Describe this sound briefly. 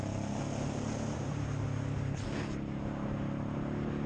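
Motorcycle engine running steadily at highway cruising speed, with a rush of wind over it.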